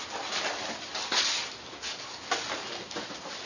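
Cardboard and brown paper packaging rustling and crinkling as it is handled, with a few sharper crackles.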